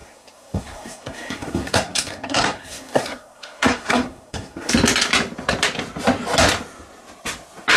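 Many irregular clicks, knocks and light rattles of small hard objects being handled and set down, the loudest near the end.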